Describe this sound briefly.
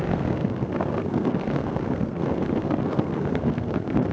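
Steady road noise of a vehicle driving on a wet road: an even rush of tyres and wind that does not change.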